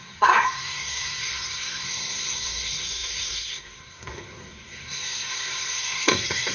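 A dog barks once, sharply, about half a second in, over a steady machine-like whirring hiss. A quick run of rattling clicks comes near the end.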